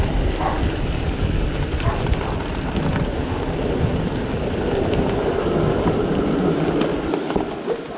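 Wind buffeting the microphone of a camera on a moving mountain bike, over the rush of its tyres on asphalt. The noise eases off near the end as the bike slows, with one sharp click just before.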